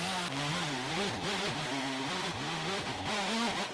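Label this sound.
chainsaw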